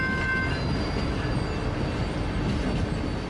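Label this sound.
train horn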